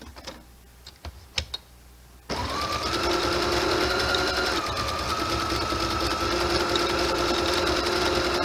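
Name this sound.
sewing machine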